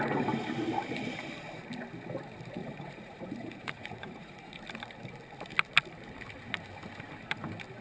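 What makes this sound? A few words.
water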